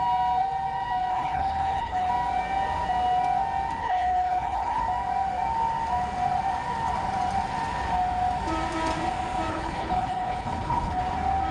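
Fire engine's two-tone siren sounding, switching back and forth between two steady pitches, with the truck's engine rumbling underneath.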